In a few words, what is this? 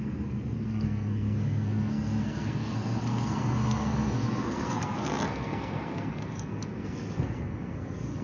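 car engine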